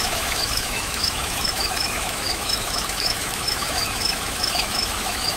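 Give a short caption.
Steady rush of flowing water, like a stream.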